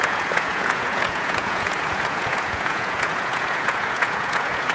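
Arena crowd applauding steadily, with sharp individual claps close by.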